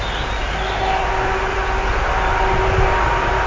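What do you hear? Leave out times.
Distant diesel locomotive hauling a passenger train, heard as a steady engine drone over a low rumble, with a few faint bird chirps.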